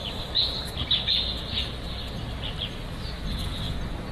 中正公園, Beigan Township - in the Park
in the Park, Birdsong In the distance the sound of playing basketball
馬祖列島 (Lienchiang), 福建省 (Fujian), Mainland - Taiwan Border, 13 October 2014, 17:23